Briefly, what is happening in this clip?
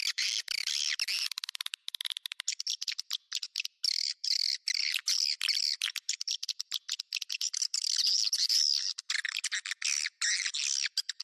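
Swiftlet lure call ('suara panggil'): dense, high-pitched chirping and twittering of edible-nest swiftlets in rapid, almost unbroken runs, cut off sharply below the upper range. It is a calling track played in a swiftlet house to draw the birds in to roost and nest.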